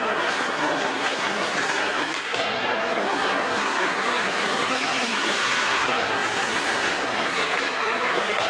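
Ice hockey play heard in an indoor arena: skates scraping across the ice in a steady rush of noise, with an occasional sharp click of stick on puck. The sound cuts in after a split second of silence.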